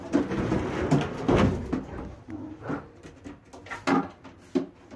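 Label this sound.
pigeon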